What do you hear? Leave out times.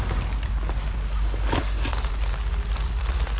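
Wind rumbling on the microphone and shallow river water sloshing as a man wades beside a belly boat, with rustling of clothing and knocks from handling gear.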